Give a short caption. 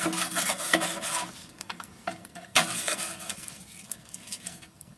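Camp dutch oven and its metal lid being handled.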